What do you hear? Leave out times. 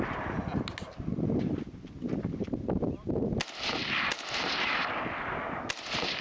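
AK-47 rifle (7.62×39 mm) firing a long string of shots.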